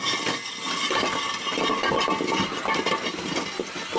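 Small electric four-wheel-drive robot driving over obstacles: a dense run of irregular clinks and knocks from its wheels striking hard surfaces, over a faint steady whine.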